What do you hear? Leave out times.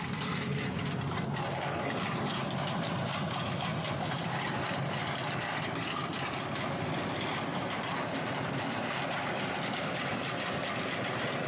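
Motorised maize sheller running steadily while corn is fed through it: a loud, dense mechanical noise of the engine and the shelling drum.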